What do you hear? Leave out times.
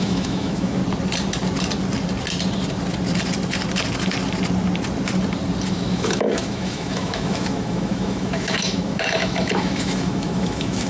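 Small metal clicks and taps as tooth washers and nuts are fitted by hand onto the cam chain tensioner studs of a Norton Commando timing case.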